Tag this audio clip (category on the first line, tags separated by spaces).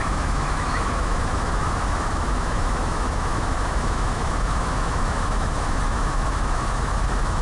Soundscapes > Nature
alice-holt-forest phenological-recording nature field-recording raspberry-pi meadow natural-soundscape soundscape